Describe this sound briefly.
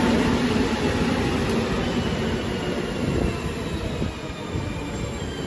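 Red DB electric multiple-unit passenger train pulling into the platform. Its wheels rumble on the rails, growing louder as it draws alongside, and a thin motor whine falls in pitch as it slows.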